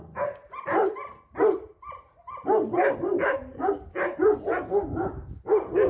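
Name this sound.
dog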